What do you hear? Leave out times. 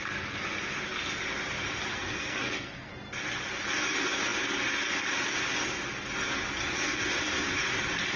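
Dry leaves rustling and crackling, as from the leaf installation's sound, a continuous crunchy hiss.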